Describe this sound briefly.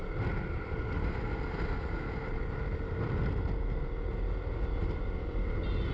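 Motorcycle riding along the road: steady engine and road noise with wind on the microphone.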